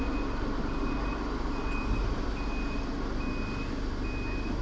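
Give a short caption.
Car engine and low cabin rumble heard from inside a slowly maneuvering car, with a few sharp clicks.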